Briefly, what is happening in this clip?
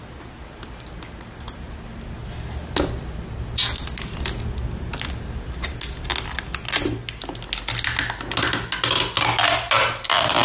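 Plastic protective film being peeled off a new iPod Classic's front and back housing.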